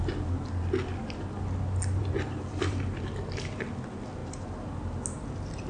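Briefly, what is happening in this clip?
A person chewing soft custard apple pulp close to the microphone, with scattered small wet mouth clicks.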